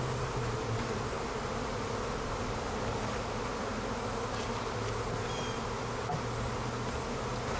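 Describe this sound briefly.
A colony of honeybees buzzing steadily around an opened hive, a continuous low hum.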